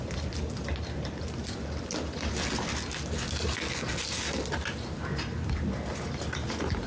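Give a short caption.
Small plastic seasoning sachets crinkling and being torn open, in a few louder rustling bursts among many small clicks. Between them come softer eating and handling noises.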